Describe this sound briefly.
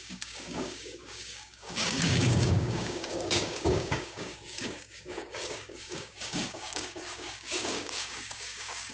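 Vinyl contact paper being handled.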